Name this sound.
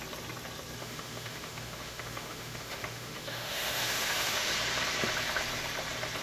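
frying food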